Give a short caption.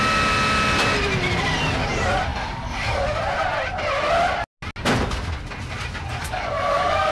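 Onboard sound of a Porsche 911 GT3 R's flat-six racing engine.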